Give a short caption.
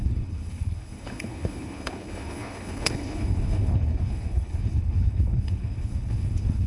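Wind buffeting the microphone in a steady low rumble.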